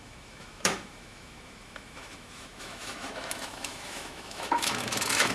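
A microwave door clicks open about half a second in. The paper microwave popcorn bag is then taken out and handled, and it rustles and crinkles, loudest near the end.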